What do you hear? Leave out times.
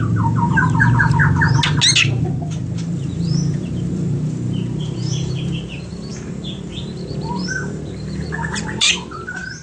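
Caged black drongo calling.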